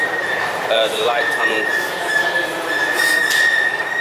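A steady high-pitched squeal over the loud, echoing noise of a London Underground station, the sort of metal squeal that rail wheels or escalator machinery make.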